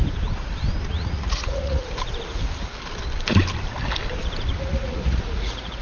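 Birds singing outdoors: several short high chirps and quick trills, with a lower arched call repeating every second or so. Under them a steady low rumble, and a couple of sharp clicks from handling the tackle.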